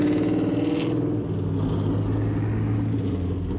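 A sports car engine running loud as the car drives past on the street: a steady low engine drone, loudest at first and easing a little after about a second.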